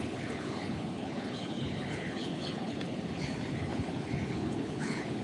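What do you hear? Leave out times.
Crows cawing, with short bird calls scattered throughout, over a steady low rushing background noise.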